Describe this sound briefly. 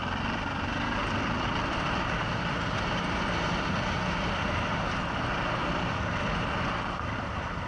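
Vehicle engine running steadily while driving up a loose gravel mountain track, mixed with the rush of tyres over the gravel.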